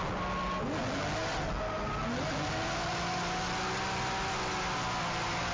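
In-cabin sound of a 2JZ-swapped Nissan Silvia S15 drift car mid-drift: the engine revs rising and falling with the throttle over a steady hiss of tyres sliding and squealing.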